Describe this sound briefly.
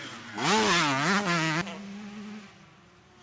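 Dirt bike engines revving hard and shifting through the gears as bikes ride the track, the pitch climbing and dropping again and again.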